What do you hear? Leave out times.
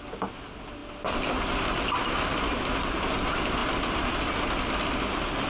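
A few light clicks as crumbly biscuit pieces are set on a plate.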